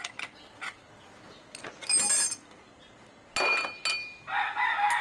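Steel screwdriver clinking against a scooter's steel secondary sliding sheave: a short clatter about two seconds in, then a sharp strike that rings on for nearly a second. A rooster starts crowing near the end.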